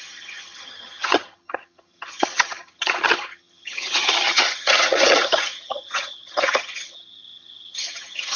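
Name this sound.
plastic bag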